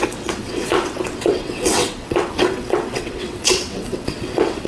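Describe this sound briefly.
Close-up eating sounds.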